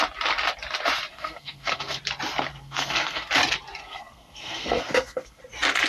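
Thin plastic packaging bag crinkling and rustling as it is handled and pulled open, with one sharp knock about three and a half seconds in.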